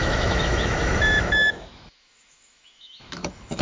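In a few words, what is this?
small motor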